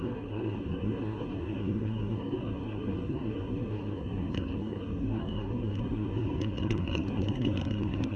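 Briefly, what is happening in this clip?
Steady wind noise over the microphone of a camera mounted on a road bike, with the rumble of tyres on tarmac and scattered light clicks and rattles.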